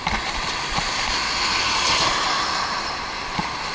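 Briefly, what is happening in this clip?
Bicycle rolling over rough, unpaved ground: a steady hiss of tyres with scattered knocks and rattles from the bike.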